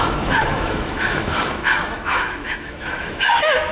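A woman gasping and panting in short breathy bursts, then two louder high cries that fall in pitch about three and a half seconds in.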